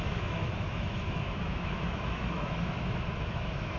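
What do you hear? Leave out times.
Airbus A330-343's Rolls-Royce Trent 700 jet engines running as the airliner taxis past, a steady rush of jet noise with a faint whine, easing slightly as it moves on.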